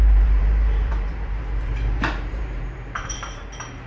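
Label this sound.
dishes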